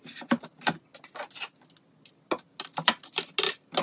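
Clear acrylic organizer trays being set down, pressed and shifted in a drawer: a run of light, sharp plastic clicks and taps that pauses briefly about halfway, then comes faster near the end.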